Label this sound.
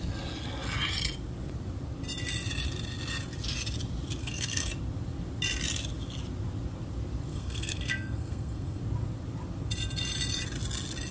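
trowel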